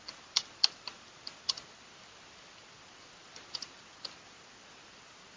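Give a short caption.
Computer keyboard typing.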